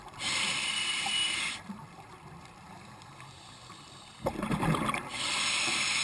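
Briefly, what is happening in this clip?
Scuba diver breathing through a regulator.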